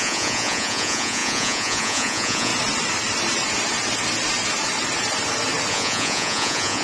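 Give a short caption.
Toroidal coil winding machine running, its ring and rollers spinning as enamelled copper wire is fed onto the ring.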